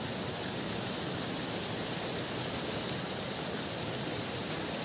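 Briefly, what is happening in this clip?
River water rushing over and between boulders: a steady wash of white-water noise with no breaks.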